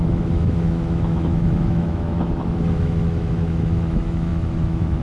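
Minari Stratos 400cc two-stroke twin-cylinder boxer paramotor engine running steadily in flight, turning the propeller at a constant cruise setting, with wind buffeting the microphone.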